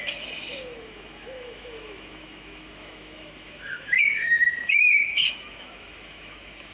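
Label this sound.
bird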